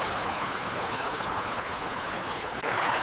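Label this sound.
ambient noise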